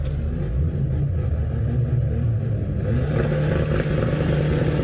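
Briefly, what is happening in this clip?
Corvette V8 heard from inside the cabin on a drag-strip run.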